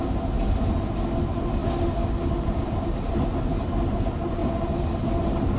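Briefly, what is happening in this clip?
Freight train rolling on the rails at about 30 mph with the locomotive throttle at idle.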